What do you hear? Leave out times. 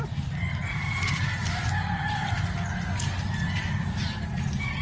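A rooster crowing faintly.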